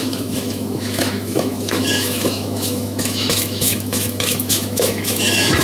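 Silicone spatula stirring thick chocolate cake batter in a stainless steel bowl, mixing in the cocoa: faint scrapes and small taps against the metal. A low steady hum runs underneath.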